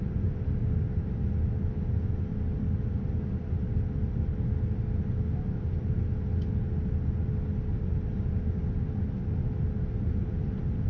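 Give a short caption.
Steady in-flight cabin noise inside a Boeing 787-9 airliner: an even low rumble with a faint steady hum above it.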